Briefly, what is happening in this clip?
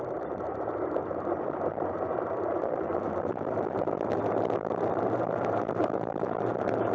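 Rotax engine and propeller of a light tailwheel aircraft running steadily at taxi power.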